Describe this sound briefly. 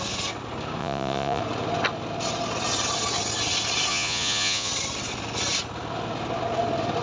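Homemade table circular saw ripping lamtoro (leucaena) wood into planks.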